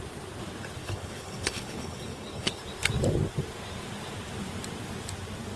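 Summer outdoor ambience with insects buzzing, broken by a few sharp clicks and a short low rumble about halfway through.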